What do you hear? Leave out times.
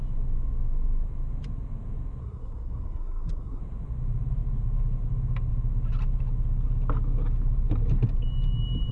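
Steady low rumble of a Toyota FJ Cruiser's engine and tyres heard from inside the cab while driving slowly on a dirt trail, with scattered clicks and knocks from the body and suspension over bumps.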